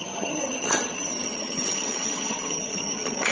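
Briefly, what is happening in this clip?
Hands rolling a strip of dough on a marble board: quiet handling with two sharp taps.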